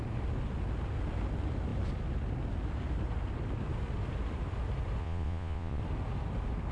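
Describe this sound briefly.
Wind buffeting the microphone of a GoPro on a moving car: a steady, loud, low rumble.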